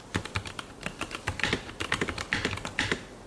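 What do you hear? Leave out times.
Steady, fast typing on a compact mechanical keyboard in a clear case fitted with Kailh Jellyfish Y switches: a dense run of keystroke clacks broken by a few brief pauses.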